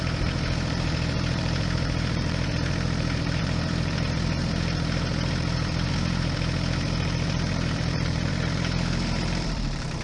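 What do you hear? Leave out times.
Small electric motor of a DIY toy tractor's post-hole auger running with a steady whir.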